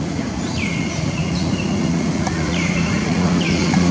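Short high calls, each dropping quickly in pitch and then levelling off, repeated about once a second over a steady low hum.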